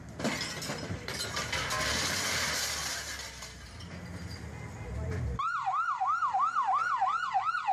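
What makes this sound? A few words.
siren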